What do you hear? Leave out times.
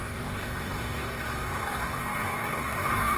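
Quad-bike (ATV) engine running as it ploughs through shallow floodwater, with water splashing around the wheels.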